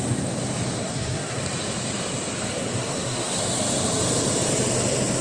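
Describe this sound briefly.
Small ocean waves breaking and washing up a sandy beach.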